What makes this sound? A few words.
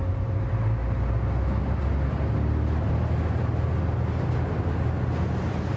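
ship engine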